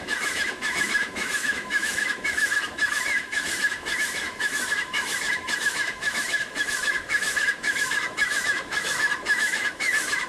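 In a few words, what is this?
steam locomotive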